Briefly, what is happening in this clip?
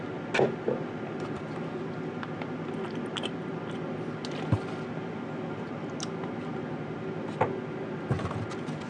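Light clicks and taps of a plastic thinner bottle and a metal airbrush being handled.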